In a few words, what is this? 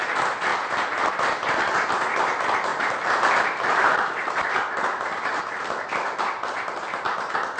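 audience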